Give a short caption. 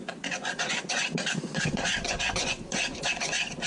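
A utensil stirring an oily pesto sauce in a glass bowl, scraping and clinking against the glass in quick, irregular strokes.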